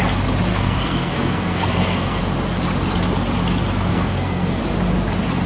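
A tour boat's engine running with a steady low hum, under wind and water noise.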